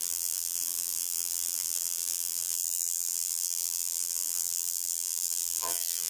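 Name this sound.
frying food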